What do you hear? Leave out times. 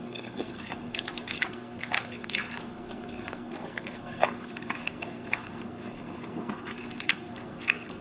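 Close-up eating sounds of a person chewing and slurping black bean noodles, wet mouth noises broken by many short sharp smacks and clicks. A steady low hum runs underneath.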